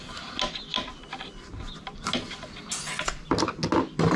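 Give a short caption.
Irregular clicks, taps and clatters of metal on metal as a sewing machine's internal parts are worked with a screwdriver and handled.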